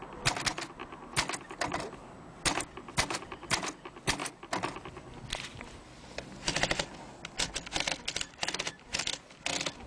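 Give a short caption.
Corona Standard manual typewriter being typed on: the type bars strike the paper in quick, irregular runs of sharp clicks with short pauses between words.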